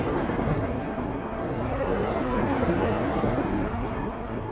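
Steady rush of wind over choppy open water, an even noise without separate splashes.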